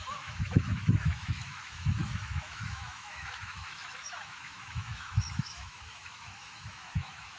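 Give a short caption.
Wind buffeting the phone microphone.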